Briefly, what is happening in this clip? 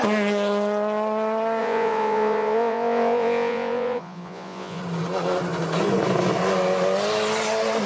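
Rally car engines running hard through tight bends.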